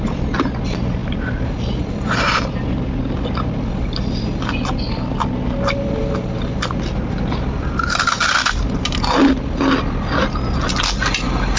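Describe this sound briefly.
Close-up eating sounds: chewing with wet mouth clicks and crisp crunches, starting with a bite of raw cucumber.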